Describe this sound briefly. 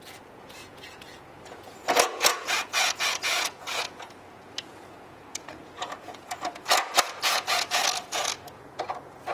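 Hand tools at work on an old car.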